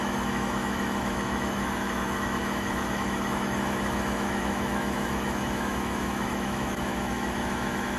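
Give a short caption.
Nespresso VertuoPlus capsule coffee machine brewing, a steady mechanical hum as coffee streams into a glass of ice.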